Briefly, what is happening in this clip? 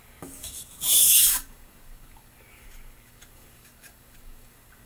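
Knife edge drawn lightly along a sharpening stone in edge-trailing strokes to work off a stubborn burr: a faint rubbing scrape with small ticks.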